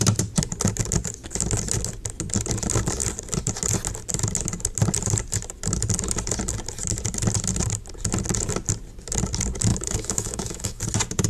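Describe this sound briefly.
Rapid, continuous typing on a low-profile computer keyboard.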